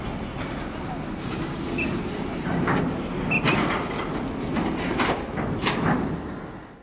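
Diesel container truck pulling a loaded container trailer drives down a ship's steel loading ramp, engine running, with several sharp knocks and clanks as the trailer crosses the ramp. The sound cuts off suddenly near the end.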